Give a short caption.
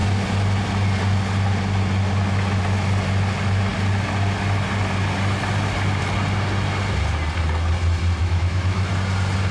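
Heavy diesel engine of earthmoving equipment running steadily with a deep, continuous rumble.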